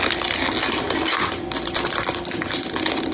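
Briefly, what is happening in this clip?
Foil wrapper of a Pokémon trading-card booster pack crinkling and tearing as it is pulled open.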